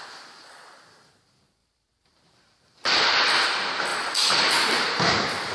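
Table tennis rally in a large, echoing hall: a few sharp knocks of the ball off rackets and table, mixed with thuds of players' feet on the wooden floor. The sound fades out completely about a second in, then cuts back in suddenly about two and a half seconds in.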